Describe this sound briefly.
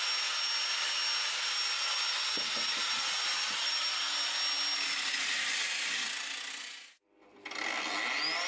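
Angle grinder with a sanding disc running steadily against a small wooden barrel, a high whine over a rough sanding noise.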